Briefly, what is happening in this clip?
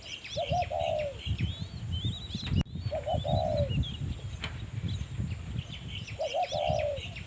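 Birds chirping and calling.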